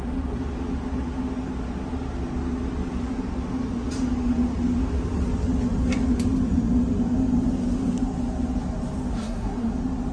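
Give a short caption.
Steady low drone of a ferry's engines and ventilation heard inside the ship, with a constant hum around one low pitch and a few faint clicks.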